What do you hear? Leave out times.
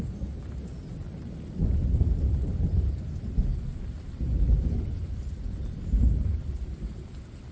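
Thunder rumbling in rolling peals, a loud one dying away.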